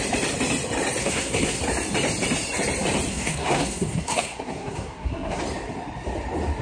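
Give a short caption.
Freight train's container flatcars rolling past close by, steel wheels running loudly over the rails.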